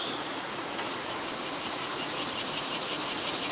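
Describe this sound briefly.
Cicada singing.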